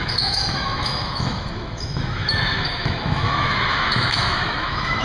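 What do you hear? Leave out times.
Basketball game on a hardwood court: the ball is dribbled and bounces on the floor while sneakers squeak as players run.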